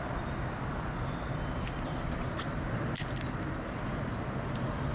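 Steady low outdoor background noise with a single sharp click about three seconds in.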